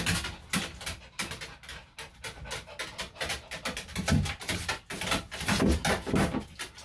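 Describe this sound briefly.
A senior Maltese/Shih-Tzu panting, with quick irregular clicks and rustles as it is handled.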